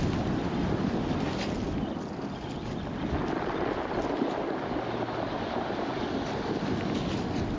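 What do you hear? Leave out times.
Sea surf breaking and washing up over a pebble beach, a steady rushing wash that swells and eases with the waves, with wind buffeting the microphone.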